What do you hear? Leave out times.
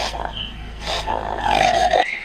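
A run of different animal calls.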